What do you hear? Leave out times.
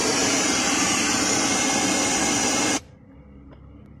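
Steady hiss of radio static from the Toyota ZRE171 head unit through the car's speakers: the unit's audio is working while its screen stays dark.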